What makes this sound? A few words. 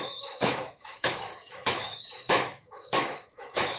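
power hammer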